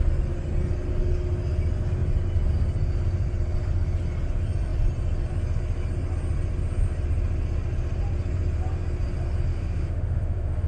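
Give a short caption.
Steady low rumble of a vaporetto's diesel engine under way, heard from the open deck, with the hiss of water and air passing.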